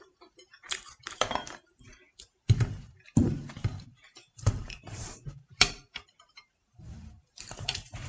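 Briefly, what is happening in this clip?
Chopsticks and a fork clicking and tapping against ceramic plates and a rice bowl while eating. The clicks come irregularly.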